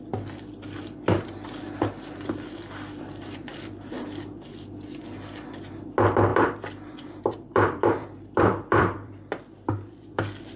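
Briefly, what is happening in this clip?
A spoon stirring a damp mix of bulgur, semolina and flour in a bowl, knocking against the bowl in sharp taps.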